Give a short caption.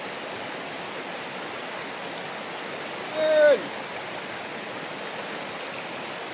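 Shallow rocky river rushing over stones, a steady rush of water.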